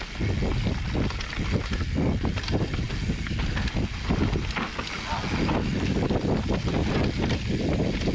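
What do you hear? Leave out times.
Mountain bike descending a rough dirt downhill trail: wind rushing over the camera microphone with a steady low rumble, and tyres and bike rattling and knocking over bumps.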